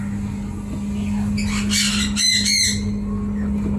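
Sun conures squawking: a harsh, rasping call about two seconds in, then two or three loud, short squawks straight after, over a steady low hum.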